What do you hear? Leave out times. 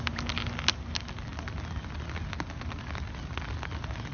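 Steady rain falling on concrete and leafy shrubs.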